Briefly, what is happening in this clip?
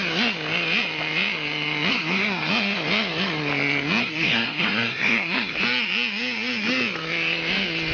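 Nitro glow engine of a Traxxas T-Maxx RC monster truck running hard, its pitch rising and falling over and over with the throttle as the truck is driven up a rough hill.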